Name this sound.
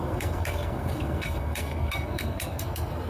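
chopsticks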